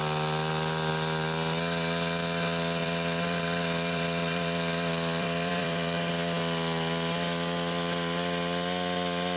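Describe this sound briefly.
Salem Master 58cc two-stroke chainsaw held at full throttle, cutting lengthwise along a cedar beam at a steady high pitch.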